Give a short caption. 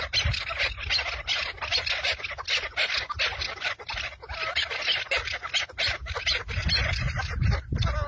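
Chukar partridges calling.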